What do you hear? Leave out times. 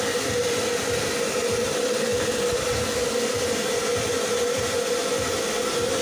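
Handheld electric hair dryer running steadily, blowing on a dog's coat, with a steady hum under the rush of air.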